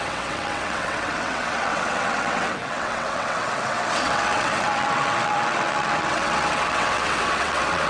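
Diesel engine of a 10-ton UN forklift running as the truck drives, with a steady thin whine over it. It grows louder a little after three and a half seconds in.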